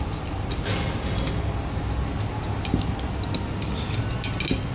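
Light metal clicks and clinks as a wire dish-rack shelf is fitted onto its metal frame, with a sharper knock about three seconds in and another near the end.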